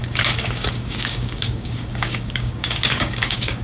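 Pregnancy test's wrapper being torn and peeled open by hand: faint crinkling and scattered small clicks.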